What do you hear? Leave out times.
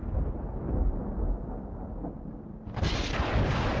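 Thunder: a rumble fades out.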